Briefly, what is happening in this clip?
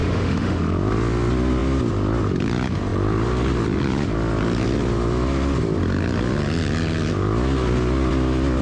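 Quad (ATV) engine heard up close from on board, running under load on a dirt trail, its note rising and falling with the throttle.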